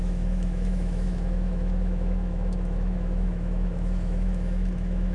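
Supercharged 6.2-litre LT4 V8 of a 2015 Corvette Z06 idling steadily, heard from inside the cabin as a low, even hum.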